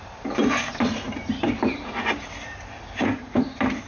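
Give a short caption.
Wooden boards and a jigsaw being handled on a wooden work table: irregular knocks and clatter in clusters.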